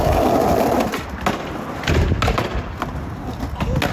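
Skateboard rolling over rough asphalt, its wheels rumbling, with a few sharp clacks from the board, one about one and a half seconds in and a quick cluster a little after two seconds.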